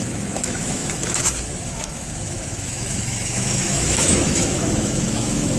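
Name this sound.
vehicle engine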